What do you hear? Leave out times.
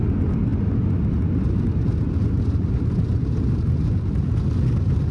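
Airbus A321 cabin noise during the landing rollout.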